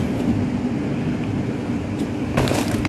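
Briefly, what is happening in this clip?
Clear plastic shoe bag and cardboard box being handled.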